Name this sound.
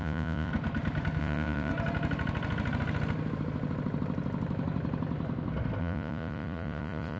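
tractor engine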